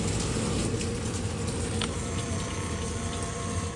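Many hummingbirds' wings buzzing around nectar feeders, over a steady patter of rain. The sound cuts off abruptly at the very end.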